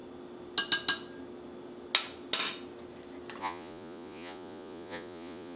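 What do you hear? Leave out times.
Kitchen utensils being handled.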